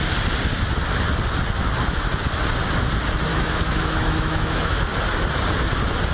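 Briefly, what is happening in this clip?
Steady rush of wind buffeting the microphone of an open-cockpit 2012 Caterham R400 at speed, with the car's engine faint underneath.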